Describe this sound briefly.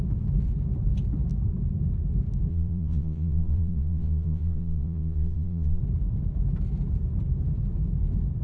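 A Jeep driving on a gravel road, heard from inside the cabin: a steady low rumble of engine and tyres on the loose surface, with small scattered clicks and rattles.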